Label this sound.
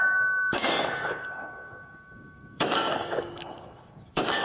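revolver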